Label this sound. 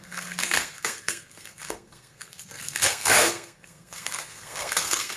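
bubble wrap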